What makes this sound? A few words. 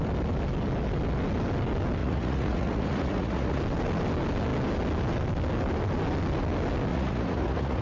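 wind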